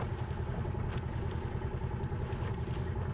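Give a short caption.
A fishing boat's engine running steadily at a constant speed, a continuous low drone with a few steady whining tones above it.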